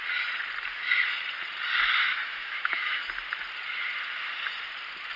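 Skis swishing and scraping over packed snow, swelling with each turn.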